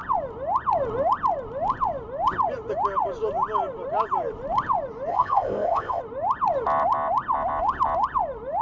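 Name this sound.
siren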